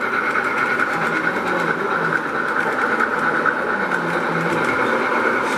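O scale model train rolling past on two-rail track: a steady whir of the motors and the wheels running on the rails.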